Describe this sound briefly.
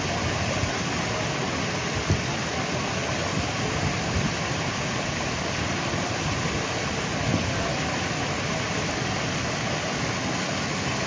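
Strong wind blowing on the microphone: a steady rushing noise with an unsteady low rumble, and faint distant voices underneath.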